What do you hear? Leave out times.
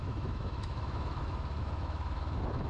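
Honda CB500X motorcycle's parallel-twin engine running steadily.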